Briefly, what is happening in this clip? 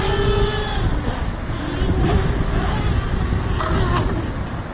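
Small quadcopter motors and propellers whining in flight, the pitch gliding up and down with the throttle.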